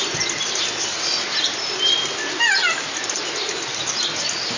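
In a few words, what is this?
kea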